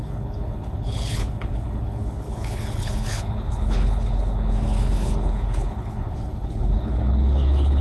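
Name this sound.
leather strap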